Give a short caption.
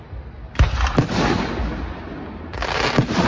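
Aerial firework shells bursting overhead.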